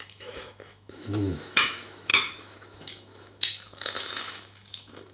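A man eating a noodle stir fry close to the microphone: a short closed-mouth "mm" about a second in, then several sharp mouth and cutlery clicks, and a noisy sucking as he licks his fingers near the end.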